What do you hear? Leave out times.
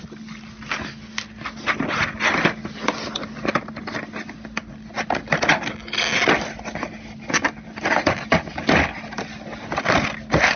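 Clear plastic packet of LEGO pieces crinkling and crackling in quick, irregular clicks as fingers handle and pull at it.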